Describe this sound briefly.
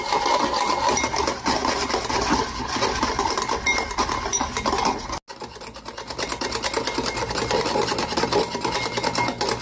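A metal fork beating coffee powder, sugar and water in a glass bowl: a fast, steady clatter of the fork against the glass as the mixture is whipped into a foam.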